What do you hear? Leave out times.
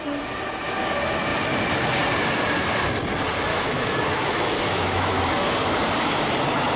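Container freight train hauled by an EF210 electric locomotive passing at speed close by.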